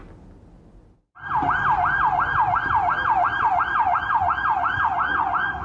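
Emergency vehicle siren in a fast yelp, its pitch sweeping up and down about three times a second; it starts about one and a half seconds in, after a short near-silent gap.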